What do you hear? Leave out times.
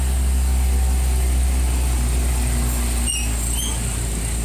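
Steady engine hum and low road or wind rumble of a slow-moving motor vehicle.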